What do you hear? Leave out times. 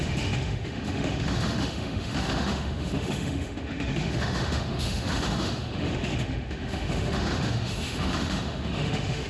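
Freight train of autorack cars rolling past: a steady rumble of steel wheels on rail, with a repeating clickety-clack as the wheelsets cross rail joints.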